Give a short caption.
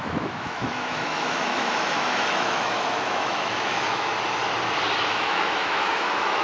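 Dornier 328 turboprop engines and propellers running during a landing.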